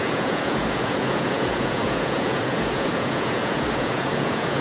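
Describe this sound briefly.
A steady, unchanging rushing hiss, even in level throughout, with no separate knocks or clicks standing out from it.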